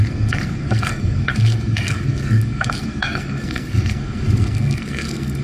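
Wooden chopsticks stirring minced pork and chopped shiitake mushrooms on a ceramic plate, knocking against the plate in quick, irregular clicks. A low steady hum sits underneath.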